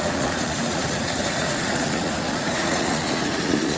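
Water gushing from a tubewell's outlet pipe and splashing into a pool, a steady rush over the even drone of the pump engine running.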